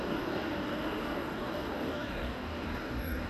Sound effects > Vehicles
Tram 2025-10-27 klo 20.13.01
Tram, Finland, Public-transport